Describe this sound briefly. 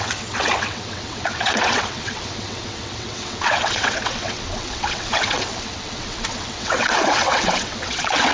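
Hooked rainbow trout thrashing at the pond surface.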